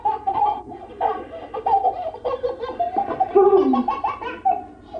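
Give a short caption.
Baby laughing hard in repeated bursts.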